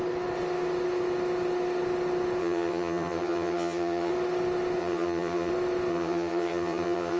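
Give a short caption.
Air-pump compressor running with a steady hum while a low trailer tire is inflated through an air hose.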